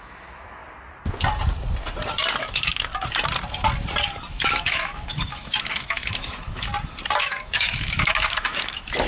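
Metal spray-paint cans clinking and knocking together as they are picked up and sorted in a cloth bag, with rustling of the bag; an irregular run of clinks that starts suddenly about a second in.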